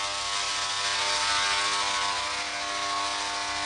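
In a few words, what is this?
hair clippers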